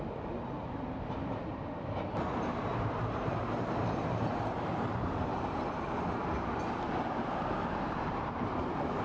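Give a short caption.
Vintage Milan Class 1500 'Ventotto' tram running past on street rails.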